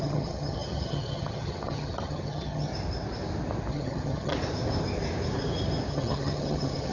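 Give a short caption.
Outdoor ambience: a faint, steadily pulsing high insect trill over a low background hiss.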